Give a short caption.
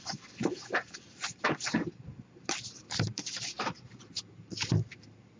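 Cardboard trading cards sliding and rubbing against each other in short, irregular strokes as a stack is thumbed through card by card.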